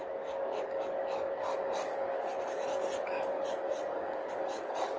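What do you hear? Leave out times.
Pencil sketching on paper.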